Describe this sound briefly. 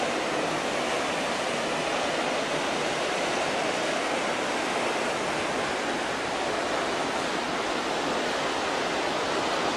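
Steady rushing noise of wind and the ship's churning wake water on the deck of a moving container ship, with no tones or knocks.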